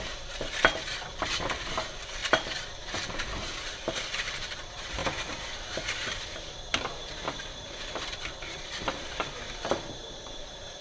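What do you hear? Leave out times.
Small stones clicking and rattling as a long-handled metal peel is pushed and dragged over the hot pebble bed of a sangak bread oven, over the steady hiss of the oven's flame.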